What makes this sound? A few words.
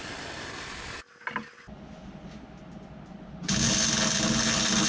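power tool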